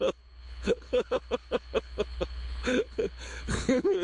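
Dirt bike engine revving up and down in short bursts while climbing a rocky hill trail, with steady wind rumble on the helmet-mounted microphone.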